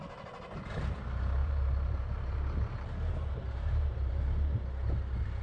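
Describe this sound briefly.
Ford F750 medium-duty truck engine idling steadily, with a few brief clicks.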